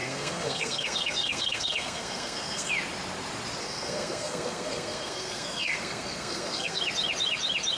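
Birds singing: repeated runs of short high chirps and a few downward-sliding whistles, over a steady background hiss.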